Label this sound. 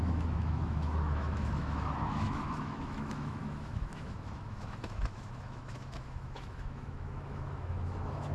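hose spray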